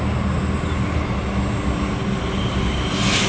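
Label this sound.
freight train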